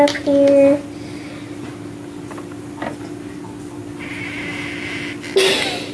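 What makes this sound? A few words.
child voice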